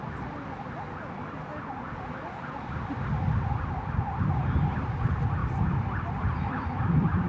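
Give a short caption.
A siren sounding in a fast, evenly repeating rise-and-fall pattern.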